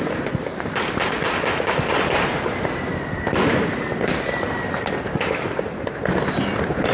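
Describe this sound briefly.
New Year's Eve fireworks and firecrackers going off all around: a dense string of bangs and cracks.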